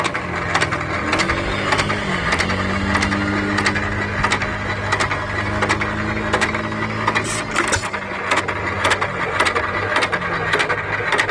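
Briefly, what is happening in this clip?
1926 Economy hit-and-miss gas engine running, belt-driving a worm-gear reducer that turns a rotisserie spit: a steady run of evenly spaced clicks over a low drone that wavers in pitch.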